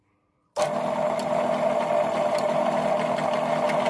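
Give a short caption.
Pillar drill running, its twist bit cross-drilling a steel block held in a machine vise.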